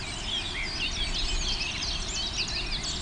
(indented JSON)
{
  "title": "Dlouhý Důl, Krásná Lípa, Czechia - Birds dawn chorus and wesps",
  "date": "2020-05-10 07:13:00",
  "description": "On the spot of former pond. bird chorus and wesps levitationg",
  "latitude": "50.92",
  "longitude": "14.47",
  "altitude": "392",
  "timezone": "Europe/Prague"
}